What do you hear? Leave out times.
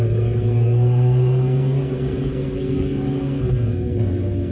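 Suzuki Bandit inline-four motorcycle engine under way, heard close up from the bike.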